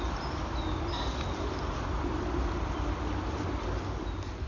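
Outdoor ambience: a steady low rumble with a few faint, short, high-pitched bird chirps scattered through it.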